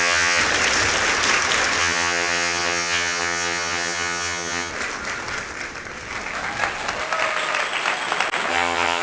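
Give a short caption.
A large crowd clapping steadily.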